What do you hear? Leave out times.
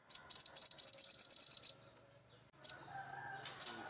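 Songbirds from a cage-bird training ('masteran') recording of cililin and sogok ontong (a sunbird).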